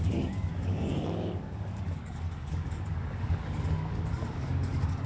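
Cars rolling slowly past in a cruise line, their engines making a steady low rumble; a Dodge Coronet 440 passes close near the end.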